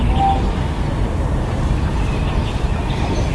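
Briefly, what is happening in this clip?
Steady low rumble of outdoor background noise, with faint, scattered bird calls from birds some way off.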